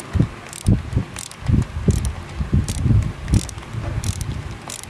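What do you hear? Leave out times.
Small hand tool knocking and scraping against a Ryobi trimmer engine's recoil starter housing as its screws are worked loose.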